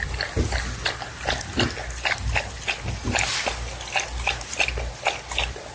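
Jindo dog lapping water from a plastic bowl: quick, faint, splashy laps, several a second.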